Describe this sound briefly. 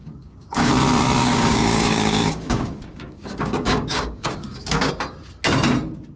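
Pneumatic air hammer with a chisel bit cutting the spot welds that hold a channel to the sheet-metal cab floor of a 1950 Chevy 3100. It runs in repeated bursts.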